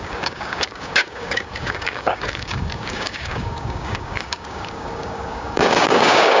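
Two quick rifle shots from an AR-style carbine about five and a half seconds in, a fraction of a second apart, each ringing out with a long echo across the range. Before them, only faint scattered ticks and knocks.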